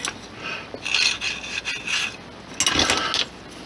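Small cut styrene plastic strips being picked up and handled on a cutting mat: faint rubbing and scraping, with a cluster of light clicks about three seconds in and a sharp click at the end.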